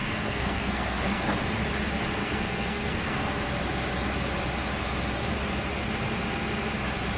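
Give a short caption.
The diesel engine of a JCB JS215 LC tracked excavator running steadily with an even low hum while the machine works its way down off a truck trailer.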